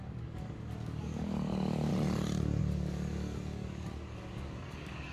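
Road traffic passing: a motor vehicle's engine swells to its loudest about one and a half to two and a half seconds in and then fades, and another vehicle, likely a motorcycle, approaches near the end.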